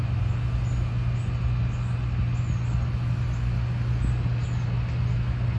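A steady low hum throughout, with faint high chirps of small birds a few times over it.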